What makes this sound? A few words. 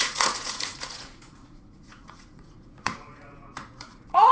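card pack wrapper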